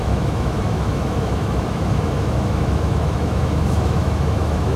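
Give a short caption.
Steady low rumble of a suburban passenger train running, heard from inside the carriage.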